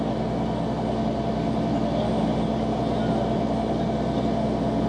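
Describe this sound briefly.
Tow truck's engine running steadily with a constant low hum while its winch cable is hooked to a sunken pickup truck on the boat ramp.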